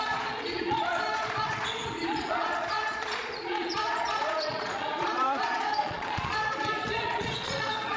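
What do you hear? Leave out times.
Basketball game in a sports hall.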